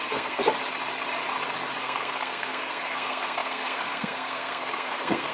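Steady background hiss with a faint low hum, broken by a few faint clicks.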